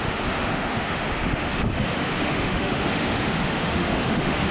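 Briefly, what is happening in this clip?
Rough, storm-driven surf breaking and washing up a sand beach at high tide: a steady rushing of waves.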